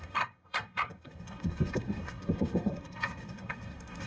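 Metal putty knife scraping and spreading stone adhesive across a granite strip, with a few sharp scrapes and clicks in the first second and softer scraping after.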